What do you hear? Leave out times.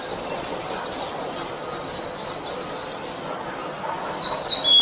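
Oriental magpie-robin singing: repeated phrases of clear whistled notes that leap up and down in pitch.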